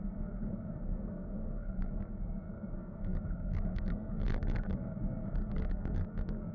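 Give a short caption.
Ride noise from a bicycle-mounted camera rolling along a road: a steady rumble of wind and tyres with frequent sharp rattles and knocks as the bike jolts over the surface.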